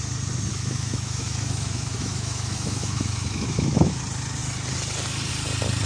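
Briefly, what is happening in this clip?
An engine idling steadily.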